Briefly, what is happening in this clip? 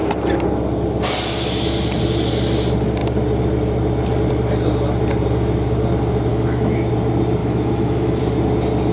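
Cabin noise of a diesel railcar under way.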